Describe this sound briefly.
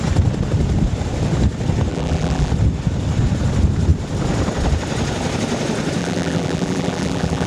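CH-47 Chinook tandem-rotor helicopter hovering low, settling onto the pad and running on the ground with its rotors turning: a heavy, rapid rotor beat over a steady thin high turbine whine.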